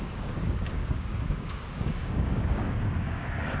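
Wind buffeting the camera's microphone, an uneven low rumble.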